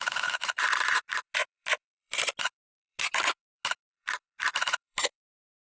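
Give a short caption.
Typing on a computer keyboard: runs of quick key clicks.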